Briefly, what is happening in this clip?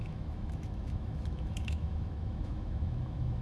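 Light clicks and small rattles of small parts being picked up and handled on a workbench, over a steady low room hum.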